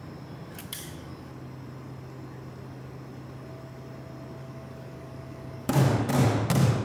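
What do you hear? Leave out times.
Hammer bashing the thin body steel of a Toyota Chaser.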